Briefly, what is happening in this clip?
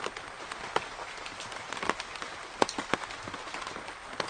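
Rain falling on a window.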